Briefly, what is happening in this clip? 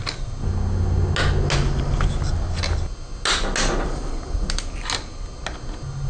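Click-type torque wrench ratcheting and clicking over as cylinder head bolts are tightened to 20 newton metres: scattered sharp clicks.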